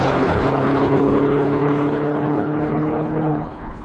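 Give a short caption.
Audi 4.0T twin-turbo V8 through an ECS valved stainless exhaust, accelerating hard.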